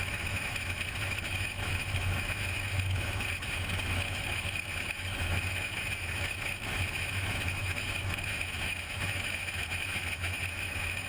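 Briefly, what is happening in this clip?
Car cruising steadily at highway speed: constant tyre and wind noise with a steady low hum underneath, unchanging throughout.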